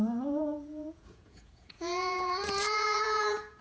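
A voice singing a long, wavering note that glides upward and fades about a second in, then after a short pause a higher note held for about a second and a half.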